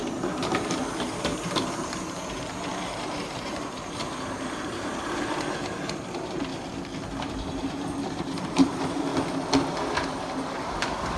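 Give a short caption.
Model railway locomotive running along its track: a steady mechanical hum and rattle.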